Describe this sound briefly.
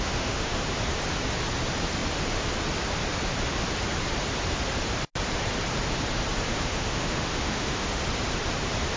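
Pink-noise speaker test signal: a steady, even hiss across all pitches.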